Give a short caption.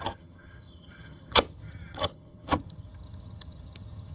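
The motor of an Axial SCX10 II RC crawler whines in about five short bursts of throttle, each starting and stopping with a click.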